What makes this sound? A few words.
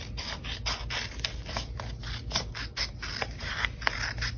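scissors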